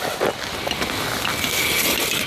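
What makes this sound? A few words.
water pouring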